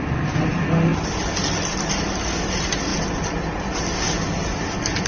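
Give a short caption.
Dry, papery onion skins crackling and rustling as hands peel onions.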